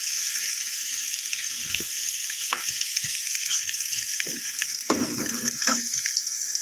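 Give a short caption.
Sliced onions sizzling steadily in hot oil in a metal pot.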